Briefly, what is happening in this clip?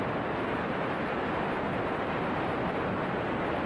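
Sea surf and wind: a steady rushing with no breaks or distinct events.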